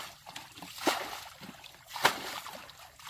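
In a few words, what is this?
water splash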